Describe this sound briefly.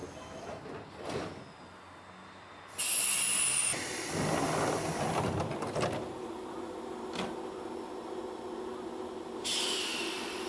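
Nankai electric commuter train standing at the platform.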